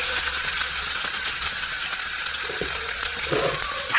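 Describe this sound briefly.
Ginger-garlic paste sizzling in hot oil in a metal frying pan while a spatula stirs and scrapes it around, with many small scrapes over the steady sizzle.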